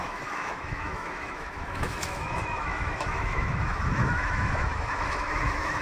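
A motor vehicle running steadily, with a few light clicks about one and a half to two and a half seconds in.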